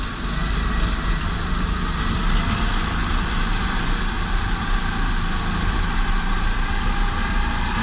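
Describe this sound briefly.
Racing kart engine heard from the driver's seat.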